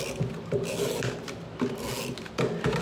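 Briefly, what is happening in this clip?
Card and paper being handled and pressed down on a craft mat.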